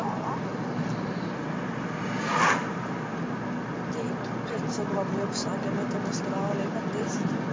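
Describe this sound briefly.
Steady road and engine noise inside a moving car's cabin.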